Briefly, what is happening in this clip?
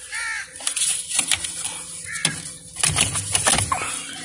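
Sharp clicks and knocks of plastic wiring-harness connectors and clips being worked loose under a car's dashboard.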